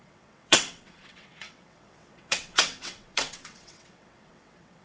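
A single crack from a CZ 457 .22 LR rimfire rifle, with a faint short tap about a second later. It is followed by a quick run of five or six sharp metallic clicks: the bolt being worked after the shot.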